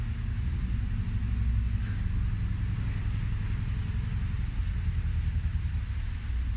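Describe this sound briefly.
Narrowboat diesel engine running at low revs, its pitch and loudness stepping up and down several times as the throttle is worked.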